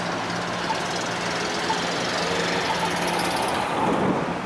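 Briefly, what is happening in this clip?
Street traffic with a light-rail train running alongside: a steady wash of road noise over a low hum.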